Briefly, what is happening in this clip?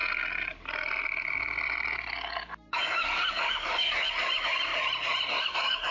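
Animal calls in two separate stretches.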